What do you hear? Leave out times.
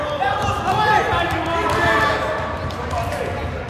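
Basketball being dribbled on a hardwood gym floor, repeated bounces, with sneakers squeaking in short high chirps as players cut and move.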